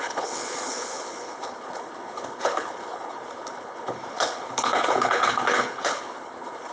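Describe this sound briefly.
Laptop keyboard keys clicking: a few scattered keystrokes.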